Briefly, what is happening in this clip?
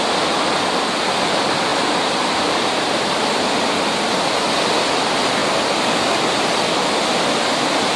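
Steady, even rush of Horsetail Falls' falling water.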